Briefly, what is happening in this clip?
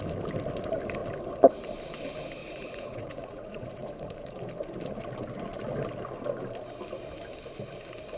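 Muffled underwater noise heard through a dive camera's housing.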